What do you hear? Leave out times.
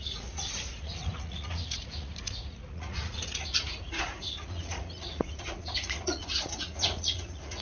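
Quail eggs being gathered by hand into a bamboo basket: scattered light clicks and rustles as the eggs are picked up and knock together, over a steady low hum.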